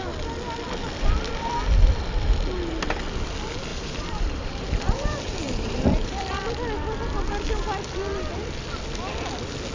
Springbrunnen vor dem Bundeshaus
Springbrunnen, Bundeshaus, Bundesplatz, Juchzger durch die Wasserfontänen, urbane Geräusche, verspielte Atmosphäre bei warmem Wetter
Bern, Schweiz, 10 June 2011